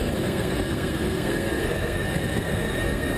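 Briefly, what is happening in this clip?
Honda VFR800 sport bike's V4 engine under way.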